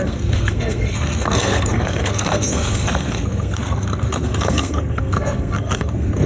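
Shop ambience: a steady low hum with scattered small clicks and rustles of handling, a slightly louder click about two and a half seconds in.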